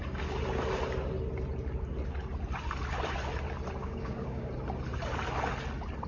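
Lake water sloshing and swirling around a person wading and a mute swan swimming, in swells every couple of seconds. A brief faint call comes near the end.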